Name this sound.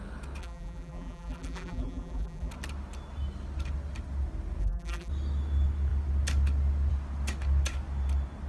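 camera autofocus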